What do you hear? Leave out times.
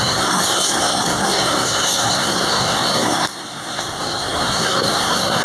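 Hot oil sizzling in a kadai as mustard seeds and cumin fry in it.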